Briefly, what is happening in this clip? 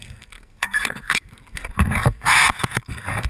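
Water gurgling and sloshing around a partly submerged action camera.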